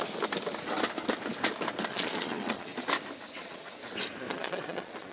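Toboggan ride sled rattling and clacking along its track, with many irregular sharp clicks.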